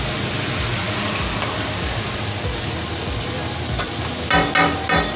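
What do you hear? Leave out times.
Two flat metal spatulas chopping and scraping rapidly on a hot griddle (tawa) in a fast, even clatter, over the sizzle of frying masala.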